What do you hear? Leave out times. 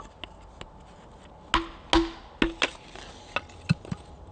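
Agawa ADK26 hatchet splitting a stick of kindling: the blade is set in the stick's end, and hatchet and stick are knocked down together onto a wooden chopping block.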